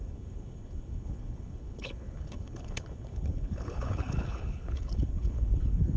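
Wind rumbling on the microphone, with a few light knocks and a brief burst of splashing about three and a half seconds in from a hooked snakehead thrashing at the surface beside a kayak.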